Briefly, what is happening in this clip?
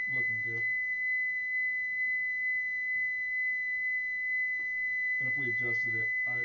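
A steady 2 kHz test tone played back from a Magnetic Reference Laboratory calibration tape on a Sony TC-765 reel-to-reel deck, used to check the playback head's alignment.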